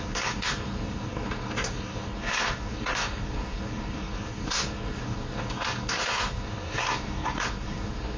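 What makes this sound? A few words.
airsoft rifle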